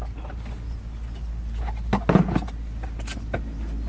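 Tent fabric and fittings being handled: scattered rustles and clicks, with a louder burst of rustling about two seconds in, over a steady low hum.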